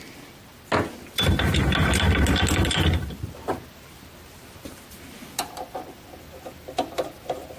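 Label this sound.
nut on thread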